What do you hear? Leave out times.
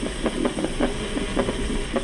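Recorded heart sounds of a summation gallop: quick, repeating dull thuds over a steady low hum. The third and fourth heart sounds are fused into one extra beat in diastole, which happens when a fast heart rate shortens diastole.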